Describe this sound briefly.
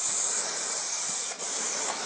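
Aerosol spray-paint can spraying: a quick run of short bursts.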